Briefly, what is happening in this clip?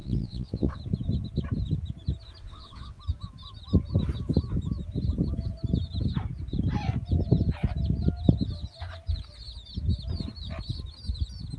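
A brood of chicks peeping all the time in quick high chirps, with a hen clucking in short lower calls now and then.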